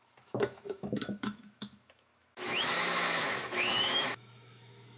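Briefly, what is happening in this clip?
A sequence of kitchen sounds. First a paper bag and a cardboard box rustle as they are handled.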